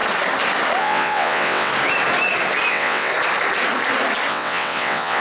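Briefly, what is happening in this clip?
A large audience applauding steadily, a long unbroken round of clapping.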